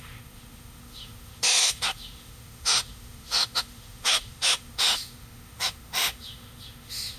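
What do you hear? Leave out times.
Crow cawing.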